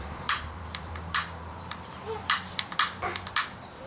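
Sharp, irregular clicks, about a dozen, from a long-nosed utility lighter being clicked at a small pile of shotshell powder to light it, over a faint low hum.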